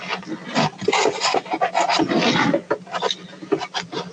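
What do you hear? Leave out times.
Close handling noise from a small MDF book-nook box and its mirror panel being shifted by hand: irregular light clicks, taps and soft scrapes, over a faint steady hum.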